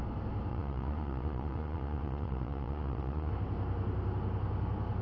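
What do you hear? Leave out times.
Engine drone and road noise of a vehicle driving at speed, heard from inside the cab.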